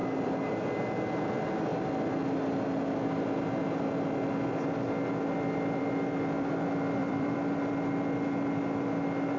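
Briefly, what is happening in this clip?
Cabin noise of a Boeing 747-400 climbing, heard inside the cabin: the steady rush and drone of its GE jet engines.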